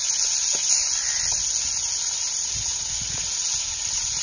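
Chicken frying in oil in a metal pot over a wood fire: a steady sizzle with a few faint ticks.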